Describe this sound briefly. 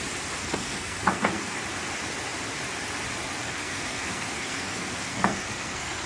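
Steady hiss of running water.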